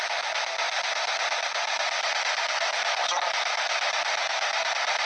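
P-SB7 spirit box sweeping through radio stations, giving a steady hiss of static. About three seconds in a brief snatch of broadcast sound breaks through, which the investigator captions as a spirit reply.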